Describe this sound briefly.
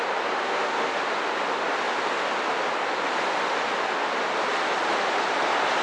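Mountain river rapids rushing over rocks: a steady, unbroken whitewater noise.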